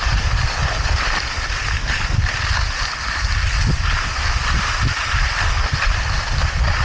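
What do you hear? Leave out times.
Wind buffeting the microphone with a heavy low rumble while skiing downhill, over a steady rough hiss of skis scraping across hard, icy packed snow.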